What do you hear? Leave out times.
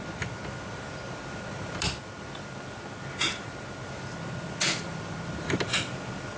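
A wall light switch clicking on and off several times, about six sharp clicks at uneven intervals.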